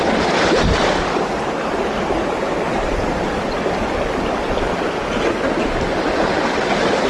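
River water rushing steadily, with a single short thump about half a second in.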